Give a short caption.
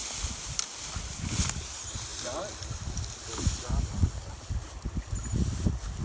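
Footsteps and rustling through dry grass: many irregular short crackles and brushes, with quiet, indistinct voices now and then.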